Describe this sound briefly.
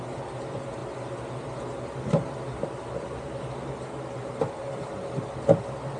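Hands scrubbing inside a top-loading washing machine tub, giving scattered knocks and bumps against the tub, over a steady background hum.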